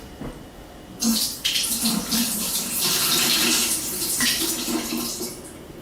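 Soaking water being poured out of a glass jar of cashews into a kitchen sink: a splashing stream starting about a second in and tailing off near the end.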